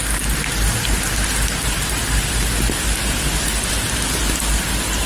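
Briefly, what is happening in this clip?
Rain falling.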